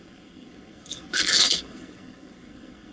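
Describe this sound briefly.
Spring-loaded aluminium desoldering pump (solder sucker) working on a circuit board.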